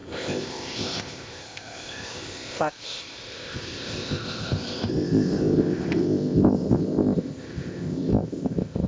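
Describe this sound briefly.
Electric motor and propeller of a Dynam Beaver RC model plane whining, its pitch sliding up and down with the throttle as it comes down for a touch-and-go and climbs away.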